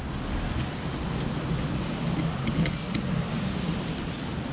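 Steady low outdoor background rumble, with a few faint ticks about halfway through.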